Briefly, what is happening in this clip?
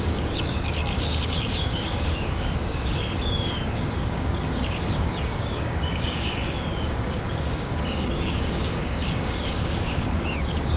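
Songbirds chirping continuously, many short rising and falling calls, over a steady low rumble of outdoor background noise that neither grows nor fades.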